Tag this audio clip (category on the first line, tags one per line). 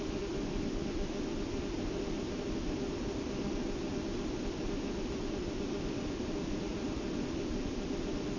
Soundscapes > Nature
sound-installation
natural-soundscape
soundscape
nature
weather-data
modified-soundscape
alice-holt-forest
raspberry-pi
data-to-sound
phenological-recording
field-recording
Dendrophone
artistic-intervention